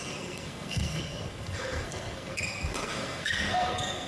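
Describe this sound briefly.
A long badminton rally: sharp hits of rackets on the shuttlecock and shoes squeaking on the court floor.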